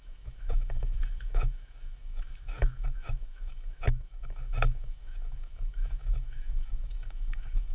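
Rumbling, bumping handling noise from a GoPro strapped to a walking Labrador retriever, the camera jostling against the dog's body, with irregular knocks as it moves.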